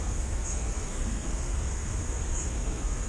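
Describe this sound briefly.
Riverside ambience: a steady high-pitched insect drone with a few short, faint bird chirps above it, over a low rumble.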